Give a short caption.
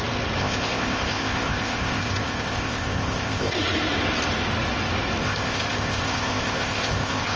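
City street ambience in snowfall: a steady low traffic hum.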